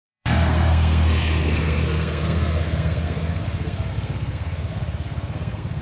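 Steady low engine-like hum under a constant hiss, with a fast flutter in loudness, loudest just after a brief cut to total silence near the start.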